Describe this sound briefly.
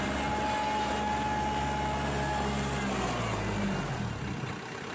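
Kubota L4740 compact tractor's diesel engine running under load as the tractor drives, with a higher whine over the engine note. The engine speed drops and climbs back several times.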